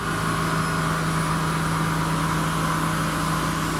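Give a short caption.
Steady hum of running machinery, several even tones over a noisy whirr.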